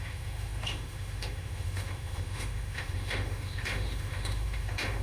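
Sharp metallic clicks, about one every half second, from a hand tool working a loose bolt on the sheet-metal front grille panel of a Case 851EX backhoe loader. A low steady hum runs underneath and stops shortly before the end.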